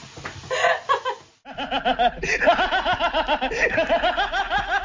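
A woman laughing briefly, then, after a sudden cut, a man's long, loud laugh in rapid repeated 'ha-ha' pulses, spliced in from an old film clip as a villain's laugh.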